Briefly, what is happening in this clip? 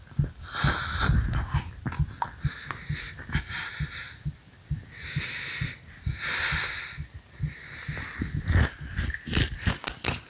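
Hungry human stomach gurgling and rumbling in many short, soft low gurgles and thuds: an empty stomach holding only water.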